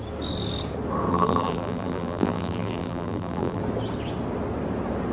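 Outdoor nature ambience: a steady soft hiss with scattered short, high chirps from small wildlife, and a single faint tick about midway.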